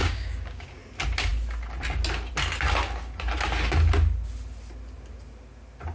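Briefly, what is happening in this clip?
Plastic paper trimmer being set down and shifted into place on the work mat.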